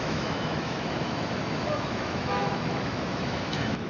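City street traffic noise: a steady wash of road noise from passing cars.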